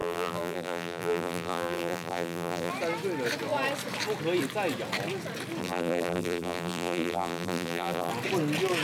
Frederiksberg, Denmark - The Suttetræ dummy tree
This is a tree called Suttetræ. It's very common in the Danish culture. This is a special place where 3 year olds give up their dummies on graduating to kindergarten from babyhood at the day nursery. A lot of dummies are hanging on the branches. When we were near the tree, a group of Asian tourists came, having a very quick look, and went to the next spot.